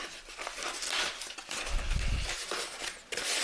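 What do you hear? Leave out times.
A cardboard shipping mailer being torn open by hand: irregular ripping and crinkling of the cardboard, with a few sharp snaps.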